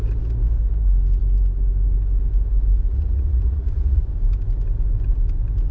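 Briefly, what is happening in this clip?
Car driving on snowy streets.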